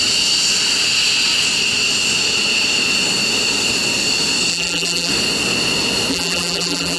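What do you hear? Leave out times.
Jet engines of aircraft taxiing on an apron, chiefly an F-15E Strike Eagle, running at taxi power. A steady, loud high-pitched whine with two pure tones sits over an even rush of engine noise.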